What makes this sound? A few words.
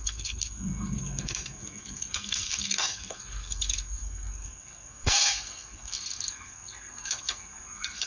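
BB gun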